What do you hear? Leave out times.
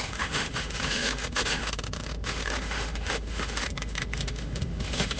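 Handling of a black plastic takeout clamshell: scattered light clicks and rubbing of plastic against clothing and the car seat.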